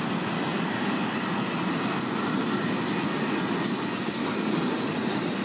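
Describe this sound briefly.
Long freight train of covered wagons rolling past close by: a steady rumble and clatter of wheels over the rails, with a faint high squeal from the wheels.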